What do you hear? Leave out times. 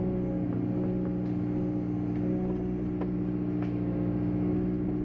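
Liebherr 914 wheeled excavator's engine and hydraulics running steadily, heard from inside the cab.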